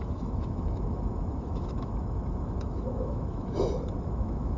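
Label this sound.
background noise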